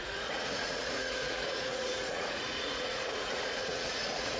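Black & Decker 20-volt cordless stick vacuum running steadily, a motor whine over a rush of air, as it is pushed across a stone floor.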